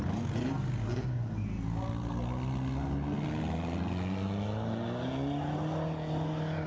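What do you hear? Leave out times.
Banger racing cars' engines running as they drive around the oval track, their pitch rising and falling as they accelerate and ease off.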